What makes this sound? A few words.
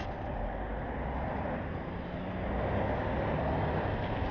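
traffic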